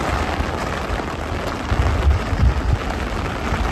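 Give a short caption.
Steady rain falling and pattering on surfaces, an even hiss.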